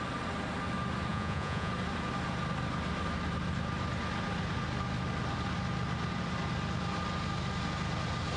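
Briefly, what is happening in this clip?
Three GE diesel locomotives of a CSX freight train pulling away from a stop under heavy throttle, their engine drone growing louder as they approach.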